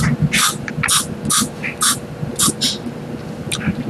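Small pump-spray bottle misting into an open mouth: a run of about seven short, faint hissing squirts, roughly two a second, dying out after about three seconds.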